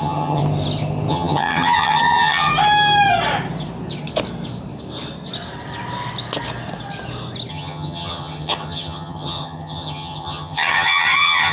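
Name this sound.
rooster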